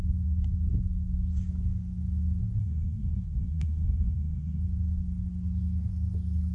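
Steady low hum and rumble from the bass boat's electric trolling motor, with wind rumbling on the microphone. A few faint clicks stand out about a half, one and a half and three and a half seconds in.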